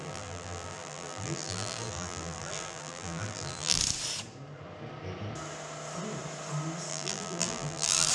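Cordless drill/driver running in two short bursts, about three and a half and seven and a half seconds in, as it drives fasteners at the chassis bracket.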